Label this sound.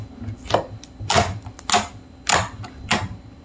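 slime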